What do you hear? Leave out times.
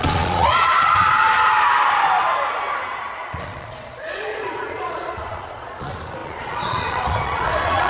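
Volleyball being bounced and hit in a large gym during a rally: repeated dull thumps of the ball on the floor and off players' arms.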